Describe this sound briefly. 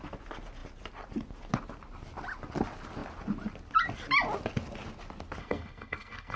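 Puppies scuffling and rustling on a blanket as they play.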